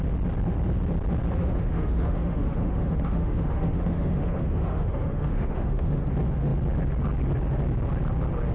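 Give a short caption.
Airbus A320 on its landing rollout after touchdown, heard inside the cockpit: a loud, steady, deep rumble of engines, rushing air and wheels on the runway.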